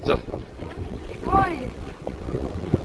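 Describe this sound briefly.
Wind buffeting the microphone, a steady low rumble.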